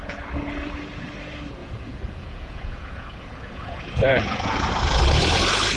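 Road traffic on a town street with a car approaching, a short loud call from a voice about four seconds in, then a loud rush of noise swelling near the end.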